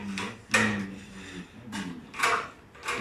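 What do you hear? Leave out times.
A hand screwdriver driving a screw into an IKEA Hyllis galvanized steel shelf frame: a string of sharp metallic clicks, scrapes and rattles from the sheet-steel rail and uprights.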